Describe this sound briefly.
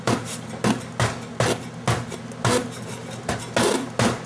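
Hand knocking on the chassis and heat sink of a Sony STR-D450Z stereo receiver.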